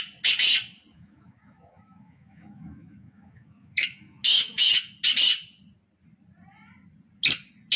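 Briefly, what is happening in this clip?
Black francolins calling.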